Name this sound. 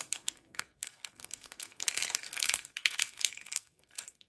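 plastic packaging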